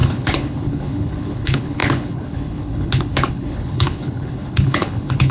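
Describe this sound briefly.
Typing on a computer keyboard: irregular single keystrokes.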